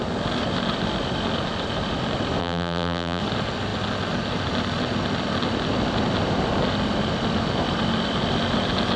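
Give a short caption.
Motorcycle engine running at road speed and pulling harder as the bike speeds up, with wind rushing over the camera.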